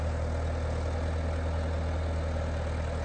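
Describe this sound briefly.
Bobcat compact track loader's diesel engine idling steadily.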